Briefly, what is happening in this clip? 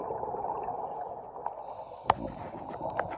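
Underwater sound of a scuba dive: the gurgling rush of exhaled regulator bubbles that swells and fades, with a faint steady high whine and scattered sharp clicks.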